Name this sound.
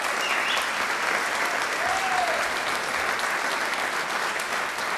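audience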